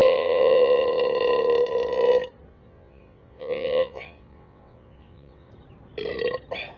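A man belching after chugging several beers in quick succession: one long, loud burp of about three seconds, then two short burps a few seconds apart.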